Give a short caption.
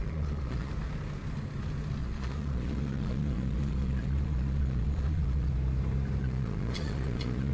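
Car engine and road noise heard from inside the moving car: a steady low drone.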